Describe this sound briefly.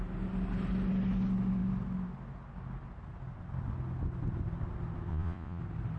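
Engine running with a steady low rumble.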